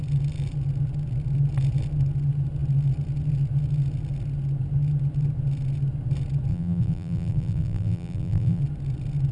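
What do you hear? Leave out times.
Car driving at highway speed, heard from inside the cabin: a steady low rumble of engine and tyres on the road.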